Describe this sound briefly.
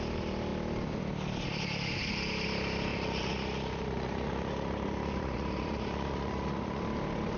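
Go-kart engine running hard, its pitch rising and falling as the throttle changes.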